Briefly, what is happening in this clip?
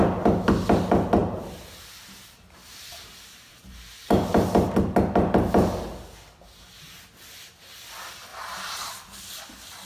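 Hand roller and hands rubbing and pressing a laminate sheet down onto a door.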